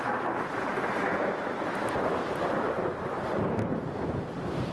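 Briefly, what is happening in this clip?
Loud thunder from a severe thunderstorm, rolling and rumbling on without a break.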